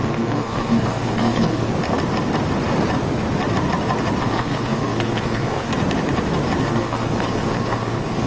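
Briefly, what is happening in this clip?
Syrian hamster licking the metal spout of a gravity-fed water bottle, making a quick, irregular ticking of small clicks.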